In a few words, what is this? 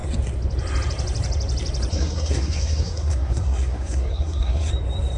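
songbird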